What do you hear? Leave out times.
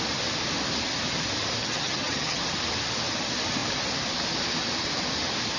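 Garden fountain jets shooting up and splashing down into their pools, a steady rushing of falling water.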